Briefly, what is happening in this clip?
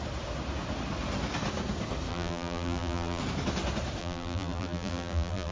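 Freight train of auto rack cars rolling past at close range.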